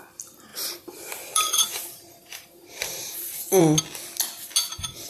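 Eating utensil clinking and knocking against a ceramic soup bowl, with a few ringing clinks about one and a half seconds in. About three and a half seconds in comes the loudest sound, short and falling quickly in pitch.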